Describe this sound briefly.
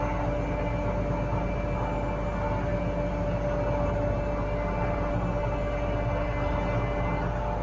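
Liebherr LTM 1230-5.1 mobile crane running steadily: an even engine hum with several held tones over it and no change in pace.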